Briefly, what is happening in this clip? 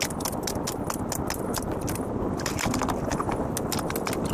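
Hand work in loose fill under a culvert pipe.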